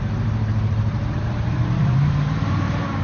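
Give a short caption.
ZIL-131 army truck's V8 petrol engine running while the truck is stuck deep in mud.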